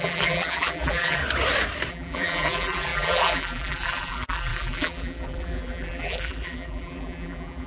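Traxxas Sledge RC monster truck driving on concrete ramps: its brushless electric motor whines up and down in pitch as the throttle is worked, over a haze of tyre and chassis noise on concrete. Sharp knocks of the truck landing and hitting come in a quick cluster about half a second in and once more, loudly, about five seconds in.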